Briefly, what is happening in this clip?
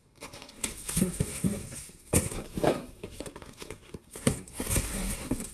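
A cardboard shipping box being opened by hand. First come a few light ticks as a pen tip scores the packing tape.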